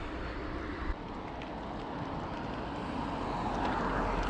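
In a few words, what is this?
car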